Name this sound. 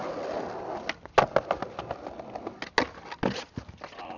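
skateboard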